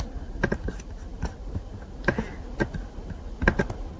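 Irregular clicking of a computer mouse and keyboard during desktop work, about a dozen separate short clicks, some in quick pairs.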